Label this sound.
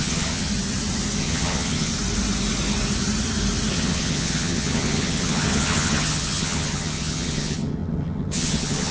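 spray gun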